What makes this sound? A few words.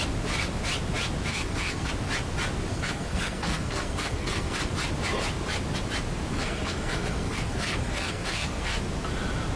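paintbrush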